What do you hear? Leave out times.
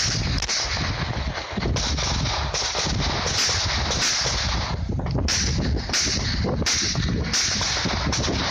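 Pistol shots fired in a fast, uneven string of singles and quick pairs, more than a dozen in all, over a constant loud rushing noise.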